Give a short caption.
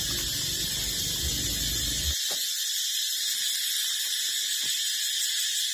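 A steady high-pitched whine made of several tones throughout.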